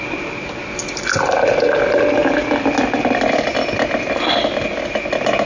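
Thick blended fruit smoothie pouring from a blender jug into a glass, faint and irregular with small wet clicks, starting a little over a second in.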